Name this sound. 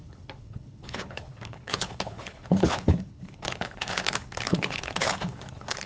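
foil bag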